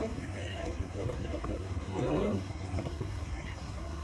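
Steady low rumble, with a person's voice calling out briefly at the start and again in a rising shout about two seconds in.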